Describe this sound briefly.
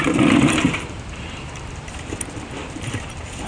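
Steel chain jangling and clinking in scattered bursts as it is handled and wrapped around a wooden post to anchor a raccoon trap.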